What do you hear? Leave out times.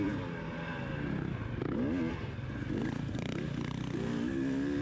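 Dirt bike engine heard from onboard the bike, its revs rising and falling continually as it is ridden hard along a rough trail.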